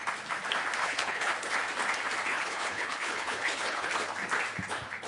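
Audience applauding a speaker who has just been introduced, the clapping tapering off near the end.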